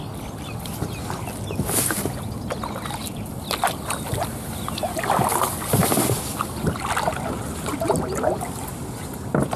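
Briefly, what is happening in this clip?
Kayak paddle strokes with water splashing, and tussock grass rustling against the kayak as it pushes through, in scattered bursts.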